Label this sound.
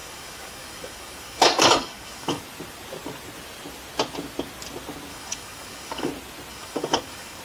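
door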